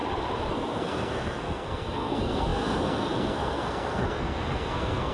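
Small waves breaking and washing up the sand at the shoreline, a steady surf wash, with wind buffeting the microphone.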